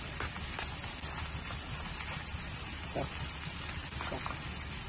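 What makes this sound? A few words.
cooking pan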